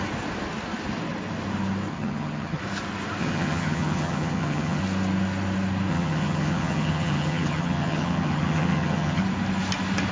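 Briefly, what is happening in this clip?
Kubota DC-70 Plus combine harvester running steadily as it cuts rice, its diesel engine giving a steady note under a wash of machinery noise from the working harvester.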